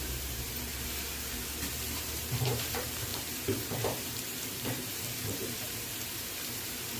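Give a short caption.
Chopped onions sizzling in hot oil in a non-stick frying pan, with a slotted spatula scraping and tapping against the pan now and then.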